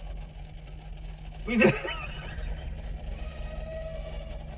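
Car engine idling with a steady low hum, heard from inside the car. About one and a half seconds in, one brief loud cry falls in pitch.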